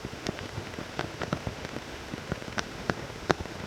Sirutėnai, Lithuania, melting snow
Noises of the melting snow in the sun. Contact microphones.
Utenos apskritis, Lietuva, 14 March 2022, 17:10